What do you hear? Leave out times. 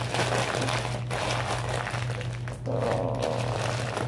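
Crumpled wrapping being squeezed and handled in the hand close to the microphone, crinkling and crackling unevenly.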